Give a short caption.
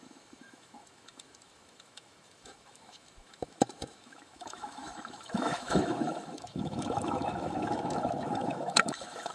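Underwater scuba breathing.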